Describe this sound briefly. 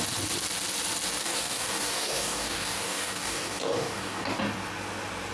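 Chopped tomatoes, onions and drumstick pieces sizzling in oil in a frying pan while a spatula stirs them, with many small scraping clicks.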